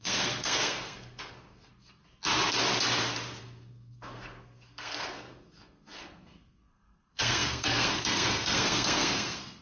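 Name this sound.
hammer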